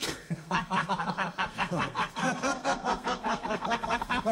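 Two men laughing heartily together, a fast run of ha-ha pulses starting just after a short pause.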